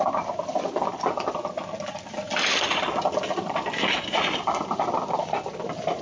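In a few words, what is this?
pigeon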